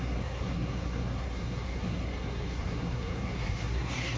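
A large engine running steadily, a low drone with a regular throb of about three beats a second. About four seconds in, a sharp hiss joins it.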